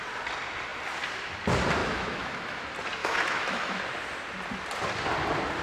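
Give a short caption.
Ice hockey warm-up shots.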